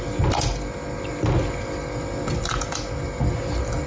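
Diced white asparagus pushed by hand off a wooden cutting board into a saucepan of thick soup: a few soft knocks and plops, the loudest about one and a half seconds in.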